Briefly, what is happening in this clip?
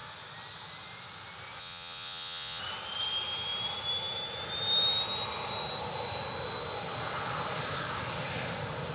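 Cessna Citation XLS business jet's twin Pratt & Whitney Canada PW545B turbofans spooling up to takeoff power.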